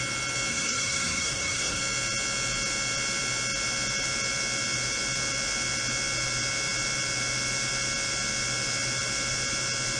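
Steady electrical hum and high whine with many fixed tones and a hiss, from an ultrasonic test rig running: probes in a water tank driven by function generators. It holds unchanged, with no pauses or sweeps.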